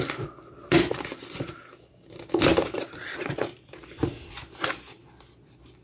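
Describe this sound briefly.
Paper and plastic wrapping on a toy box being torn and crinkled by hand, in irregular short rips and rustles.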